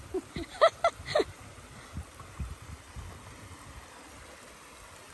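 Woodland stream running over a small log dam, a steady rush of water. A short burst of a voice comes about a second in.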